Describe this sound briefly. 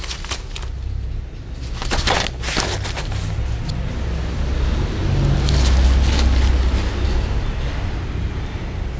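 Loose paper rustling, with a few knocks, as a kitten plays among the sheets.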